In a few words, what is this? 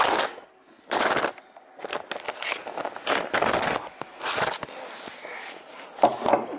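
camera handling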